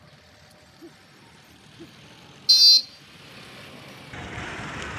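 A short, loud vehicle horn toot, about a third of a second long, near the middle; then the steady noise of a vehicle's engine comes in about four seconds in and keeps on.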